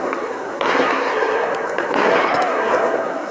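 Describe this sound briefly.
Aerial fireworks shells bursting.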